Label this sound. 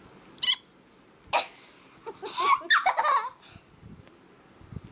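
voice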